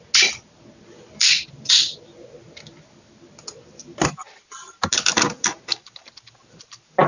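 Scattered light clicks and taps, with a quick run of clicks about five seconds in and a few more near the end.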